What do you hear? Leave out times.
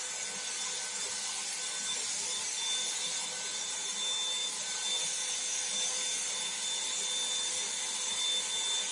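Black & Decker HVLP400 electric paint spray gun running steadily, its motor giving a constant whine over a hiss of air, while it sprays a coat of paint.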